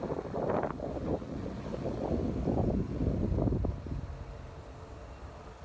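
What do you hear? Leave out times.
Wind buffeting the microphone from a slowly moving car, in uneven gusts, with the car's engine humming steadily underneath.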